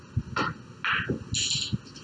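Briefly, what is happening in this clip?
A pool shot.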